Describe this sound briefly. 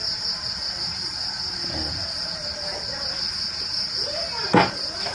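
Crickets chirring steadily at a high pitch, with a few light clicks and taps of small parts being handled on a workbench.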